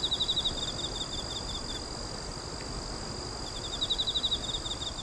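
Crickets chirping: two runs of rapid pulsed chirps, about half a second in and again near the end, over a steady high-pitched insect trill and a low background hiss.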